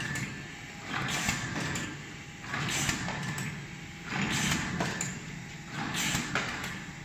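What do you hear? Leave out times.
Automatic cartoning machine running.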